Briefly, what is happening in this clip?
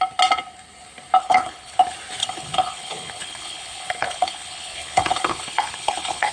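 A spoon scraping and knocking jaggery out of a bowl, the lumps dropping into a nonstick kadhai.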